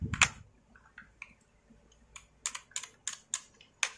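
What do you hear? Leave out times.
Small clicks and knocks of plastic and metal parts being handled and fitted by hand on a Stihl MS250 chainsaw during carburettor reassembly.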